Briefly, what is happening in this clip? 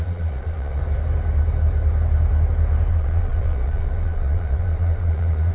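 EMD GP40-2 diesel-electric locomotives running, a loud steady low rumble with a thin, steady high whine over it.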